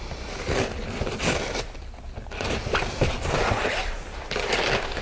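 Kayak skin fabric being stretched and sewn over the frame: irregular scratchy rasps and rustles of cloth and thread, with a sharper snap shortly before the end.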